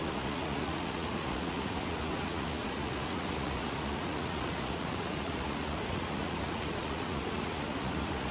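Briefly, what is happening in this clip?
Waterfall cascading over rock ledges into whitewater rapids: a steady, unbroken rush of water.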